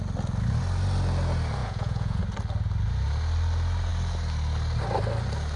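BMW R 1250 GS's boxer twin engine running at low revs while the bike is manoeuvred on loose gravel, its pitch rising and falling as the throttle is opened and closed.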